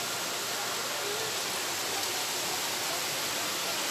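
Small waterfall pouring over a low rock ledge into a rocky stream, giving a steady rushing hiss.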